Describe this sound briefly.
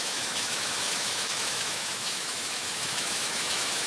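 Heavy rain pouring steadily onto paved ground, an even hiss of water.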